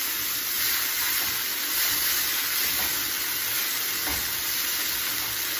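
Thinly sliced collard greens sautéing in hot oil and garlic in a frying pan, stirred with a fork: a steady frying sizzle with a few faint knocks.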